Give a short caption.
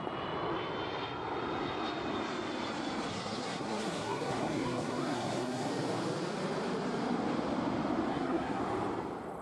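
Two Airbus A330 twin-jet airliners on landing approach pass low overhead one after the other, each a steady jet-engine roar with a whine that falls in pitch and a sweeping, phasing sound as it goes over.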